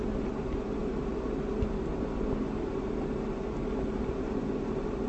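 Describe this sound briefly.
Steady machine hum and hiss of room background noise, with a faint steady tone under it.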